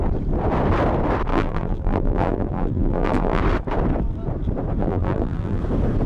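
Wind buffeting the microphone of a camera on a road bike's handlebars while riding: a loud, gusty rush.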